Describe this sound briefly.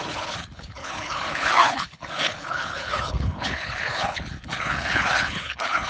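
Several small dogs growling steadily while they tug and hang on a snow-covered branch.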